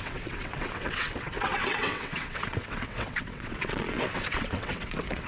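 Irregular scratchy clicks and scrapes from a styrofoam box of live freshwater crayfish being handled.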